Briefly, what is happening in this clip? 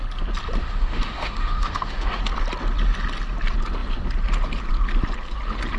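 Sea water splashing and lapping around a surfboard as the rider paddles by hand, with many small splashes over a constant low rumble.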